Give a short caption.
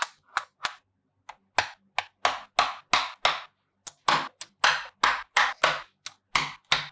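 Small neodymium magnetic balls snapping together with sharp metallic clicks as sheets of balls are stacked into a block.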